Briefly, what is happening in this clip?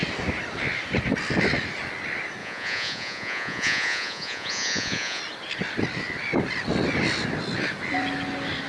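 Many birds calling together with harsh, crow-like cawing calls repeated throughout.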